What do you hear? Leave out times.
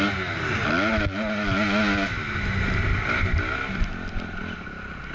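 Honda MX2-class motocross bike engine under race riding, heard from a helmet-mounted camera. The engine pitch climbs and drops again and again as the rider accelerates, shifts gear and backs off into corners.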